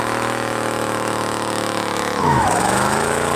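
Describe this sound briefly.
Car engine revving hard during a tyre-smoking burnout.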